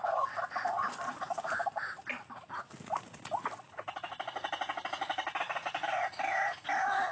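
White-breasted waterhen (ruak-ruak) calls: harsh repeated croaking notes, several a second, running into a fast rattling string of pulses a little after the middle before the separate notes resume.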